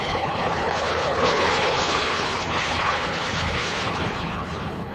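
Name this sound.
aircraft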